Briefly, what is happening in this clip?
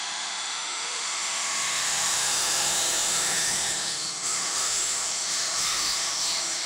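Two racing mopeds' two-stroke engines buzzing at full throttle as they approach.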